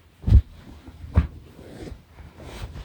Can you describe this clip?
Sound effects > Objects / House appliances
The flapping around of comforter blankets and sheets. Could be used if someone is restlessly trying to sleep at night.
bed, cozy, blanket, rumaging, night, restlessly, muffled, bedtime, sleeping